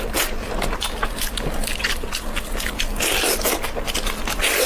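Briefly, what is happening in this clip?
Eating sounds: biting and chewing glazed pork ribs, with meat pulled off the bone by gloved hands, heard as many irregular clicks.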